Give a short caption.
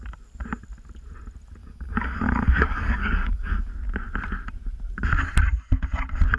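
Water sloshing around a small boat hull over a low wind rumble on the microphone.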